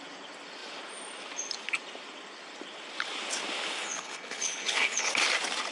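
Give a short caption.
Irregular rustling and crunching in dry grass, leaves and dirt, coming in clusters with a few sharp clicks.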